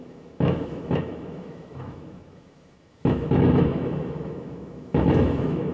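Aerial firework shells bursting at a distance: four sharp bangs, the last two the loudest, each trailing off in a long rumbling echo.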